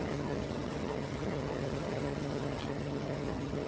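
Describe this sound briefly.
MLW RS-3 diesel locomotive's ALCO 244 V12 engine running steadily under way, with wheel and rail noise, heard from inside the cab.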